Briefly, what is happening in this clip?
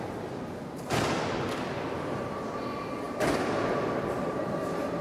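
Ceremonial honour guards' boots stamping in a slow goose-step march.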